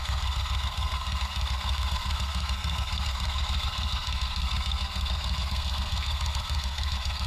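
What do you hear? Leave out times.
A 20 hp Kohler Command V-twin lawn-tractor engine with custom-built headers, fitted to a home-built board-track motorcycle, idling steadily with an even, rapid exhaust pulse.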